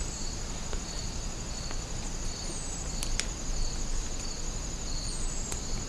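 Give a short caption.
Insects trilling in a steady, high continuous chorus with a pulsing texture, over a low steady rumble.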